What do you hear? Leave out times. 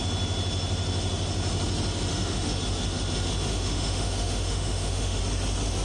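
WDG4 diesel-electric locomotive's 16-cylinder two-stroke EMD engine running loud and steady under power as the locomotive pulls away and passes close by.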